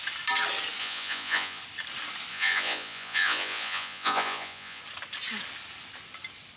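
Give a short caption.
A metal spatula scrapes and knocks against a wok as crayfish are stir-fried in sauce, over steady sizzling.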